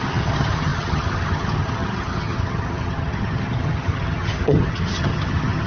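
Steady, quiet background noise with one sharp thump about four and a half seconds in.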